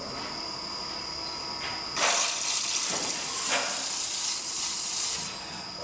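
CNC wood lathe running with a steady high whine. From about two seconds in, a loud hiss of the cutting tool taking wood off the spinning blank sets in, then eases near the end.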